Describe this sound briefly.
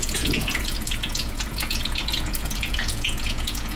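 Chicken egg rolls deep-frying in hot peanut oil: a steady sizzle with many small crackles and pops from the bubbling oil.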